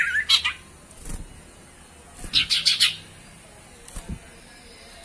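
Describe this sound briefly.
Caged common iora (cipoh/sirtu) calling.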